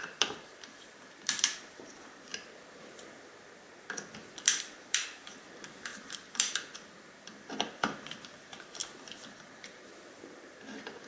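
Small screwdriver driving the cap screws into scope rings: a string of irregular sharp clicks and ticks as the screws are set and turned.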